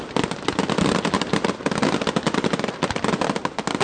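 Aerial fireworks going off close by: a loud, dense, rapid run of crackling pops and bangs from crackle and glitter stars bursting overhead.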